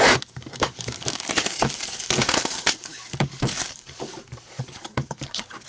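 Plastic shrink wrap crinkling and scraping as a sealed trading-card box is handled and unwrapped, in irregular crackles and scrapes with a few sharp knocks of the cardboard box.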